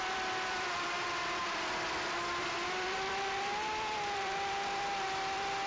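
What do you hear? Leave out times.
FPV racing drone's electric motors and propellers whining loudly, heard from the drone's own camera.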